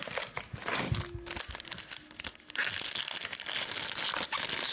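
Foil wrapper of a 2007 Razor Poker trading-card pack being handled and torn open: dense crinkling and tearing that grows louder and fuller about three seconds in.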